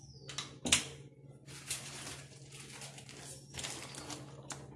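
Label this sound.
ghee frying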